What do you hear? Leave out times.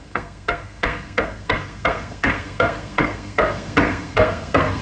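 Irregular knocks and clatter.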